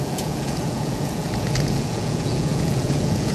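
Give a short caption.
Car running along a wet road, heard from inside the cabin: a steady engine hum and tyre noise, with a faint tone that slowly rises in pitch.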